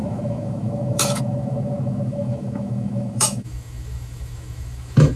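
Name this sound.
spoon and bowl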